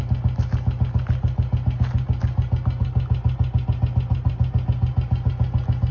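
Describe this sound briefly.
Royal Enfield Bullet 500's single-cylinder four-stroke engine idling steadily.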